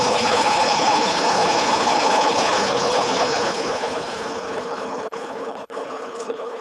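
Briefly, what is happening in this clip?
Electric commuter train (Stadler FLIRT, VR Class Sm5) passing through the station without stopping.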